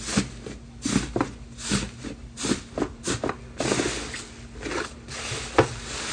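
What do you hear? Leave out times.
Hands squeezing, kneading and tearing thick slime: a dense run of small crackles, pops and sticky squelches as air pockets burst and the slime pulls apart.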